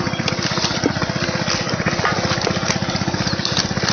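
Small engine of a water pump running steadily with an even, rapid low beat. A few light knocks sound over it.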